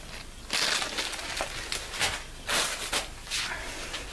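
Plastic packaging rustling in a few short bursts as a bag of scatter confetti and fireworks packets are handled in a plastic bucket.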